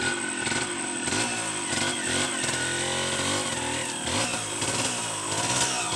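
Yamaha two-stroke enduro motorcycle engine running, its revs rising and falling several times.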